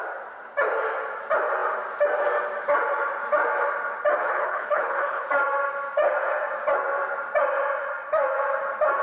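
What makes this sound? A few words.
dog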